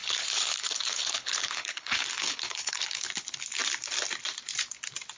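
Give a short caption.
A packaged set of paper prints crinkling and crackling as it is handled and pulled at.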